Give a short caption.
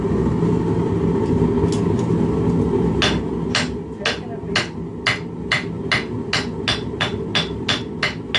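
Hand hammer forging red-hot steel on the anvil of a bench vise.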